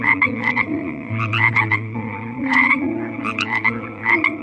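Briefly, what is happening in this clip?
Frog croaking.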